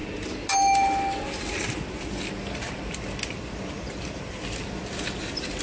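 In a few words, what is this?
metal clang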